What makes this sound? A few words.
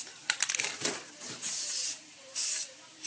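spray paint can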